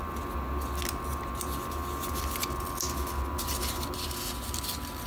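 A small rolled paper fortune slip being unrolled by hand: faint paper rustling with a few light crackles, the sharpest about two and a half seconds in.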